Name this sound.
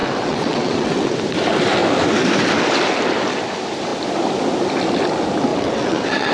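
ocean surf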